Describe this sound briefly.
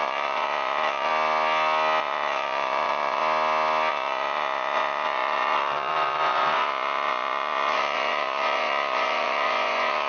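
Budget mini airbrush compressor running with a steady, fairly loud pitched hum.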